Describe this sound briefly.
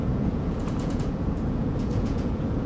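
Tram running on its rails: a steady rumble of wheels on track with scattered clicks and knocks.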